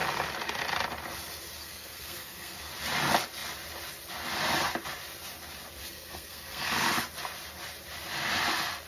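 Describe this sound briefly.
A large red foam sponge soaked in thick soapy suds being squeezed by gloved hands, giving wet squelching and crackling of foam.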